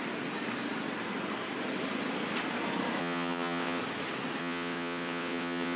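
Steady rushing outdoor background noise with a few faint clicks.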